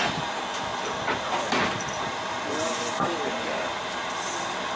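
Steam tank locomotive (Southern Railway E762 'Lyn', a replica Baldwin 2-4-2T) standing and hissing steadily, with a few sharp knocks, the loudest near the start and just under two seconds in.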